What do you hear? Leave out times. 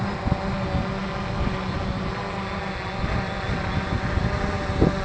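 3DR Solo quadcopter hovering close by, its propellers giving a steady whine of several tones that wavers as the motors fight gusty wind, with wind buffeting the microphone.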